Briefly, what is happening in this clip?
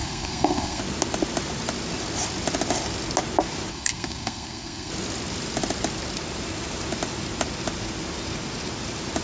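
Keypad buttons of an Autel MaxiDiag Elite MD702 handheld scan tool clicking as a menu is scrolled.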